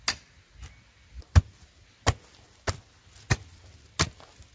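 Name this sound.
chopping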